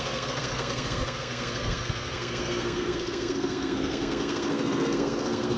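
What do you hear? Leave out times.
Tuned 50cc two-stroke scooter engine of a PGO Hot 50 with a 70cc kit and a power filter, running while the scooter is ridden.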